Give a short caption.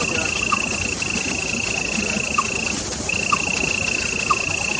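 An outdoor chorus of small calling animals.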